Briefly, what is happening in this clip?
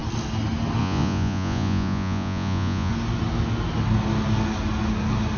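Steady low rumble of outdoor background noise.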